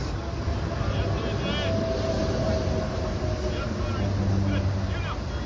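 Distant voices of players and spectators calling out across a soccer field, scattered short shouts over a low steady rumble.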